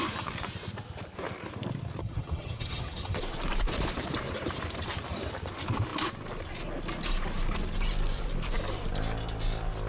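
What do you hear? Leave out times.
Enduro dirt bike engine running loudly, its pitch wavering with the throttle.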